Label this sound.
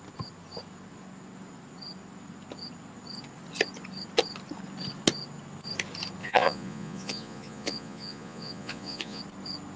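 cricket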